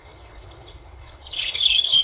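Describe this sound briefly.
European robin singing: scattered short, high, thin warbling phrases with pauses between them.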